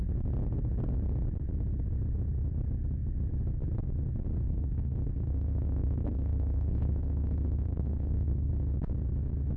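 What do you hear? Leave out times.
Kawasaki Vulcan Nomad's V-twin engine running while riding at road speed in traffic, with heavy wind rumble on the microphone.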